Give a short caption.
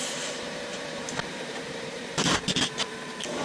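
Electric welding arc buzzing steadily in three stretches as the steel hose-reel hub is welded.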